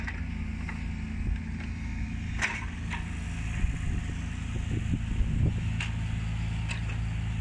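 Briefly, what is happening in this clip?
Kubota U25 mini excavator's diesel engine running steadily while the hydraulics work the boom and swing the upper structure.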